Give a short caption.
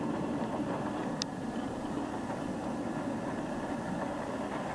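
Ride-on backyard-railroad locomotive running steadily under load, pulling cars of rock up a grade, its wheels rolling on the rails.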